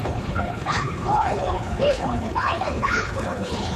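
Children's voices chattering and calling out, high-pitched and indistinct, over a steady low hum.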